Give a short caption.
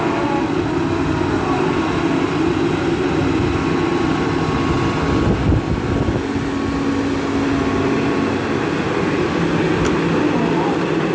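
Hitachi EX200 hydraulic excavator's diesel engine running steadily under working load while it digs and swings, with thin higher tones coming and going over the engine drone.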